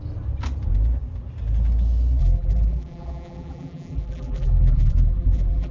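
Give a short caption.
MAN TGX 470 truck's straight-six diesel engine heard from inside the cab.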